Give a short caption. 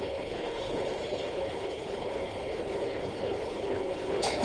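Steady electrical hum of operating-room equipment.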